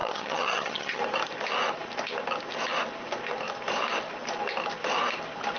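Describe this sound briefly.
Metal shaper running.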